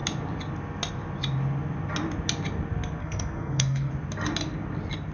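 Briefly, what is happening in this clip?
Spoon clicking and tapping against a glass baking dish and the mayonnaise container as mayonnaise is scooped onto a chicken macaroni salad mix: many quick, irregular clicks.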